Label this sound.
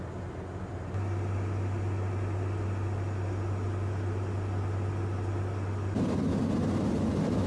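aircraft engine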